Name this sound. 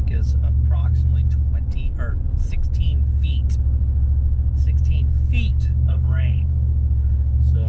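car interior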